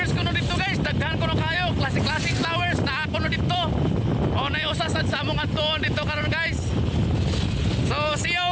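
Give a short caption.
Wind buffeting the microphone on a moving motorcycle, a steady low rush, with a person's voice coming and going over it.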